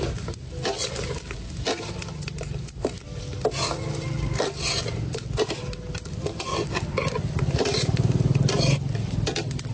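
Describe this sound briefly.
Shrimp stir-frying in hot oil in a pan: sizzling, with a utensil scraping and knocking against the pan over and over.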